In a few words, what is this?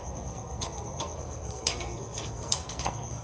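hand tools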